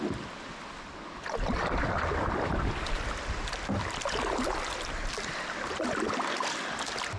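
A kayak running a river rapid: rushing, splashing water with scattered knocks and clicks. It starts about one and a half seconds in and cuts off suddenly near the end.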